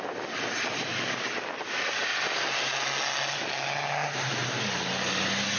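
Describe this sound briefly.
Off-road 4x4 racer's engine revving hard as it powers through deep mud, with a rushing noise of spinning tyres and flung mud.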